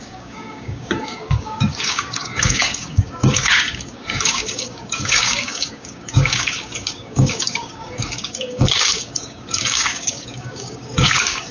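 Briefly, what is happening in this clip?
A bare hand mixing raw chicken pieces with dry seasoning in a glass bowl.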